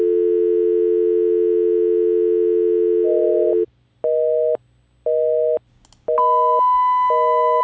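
North American telephone dial tone, a steady two-note tone, for about four seconds, then a busy signal beeping on and off about once a second. About six seconds in, a steady, higher test tone of the kind played with colour bars comes in under the last beeps.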